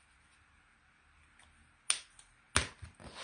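Acrylic paint markers being handled: after a near-silent first half, two sharp plastic clicks less than a second apart, then light rattling of markers being put back and taken from their box.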